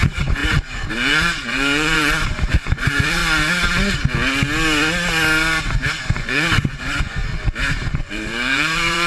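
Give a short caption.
Yamaha dirt bike engine revving up and down over and over as the bike climbs a rough, sandy trail, with frequent short knocks and rattles.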